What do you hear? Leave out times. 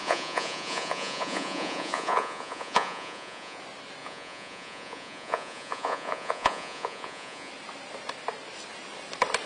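Date stamp being handled and worked: runs of small mechanical clicks and knocks.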